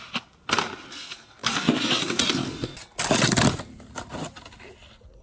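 Snowboard on a metal stair handrail: a sharp hit about half a second in as the board meets the rail, then scraping as it slides, the loudest stretch a little past the middle, and a few smaller knocks before the sound cuts off.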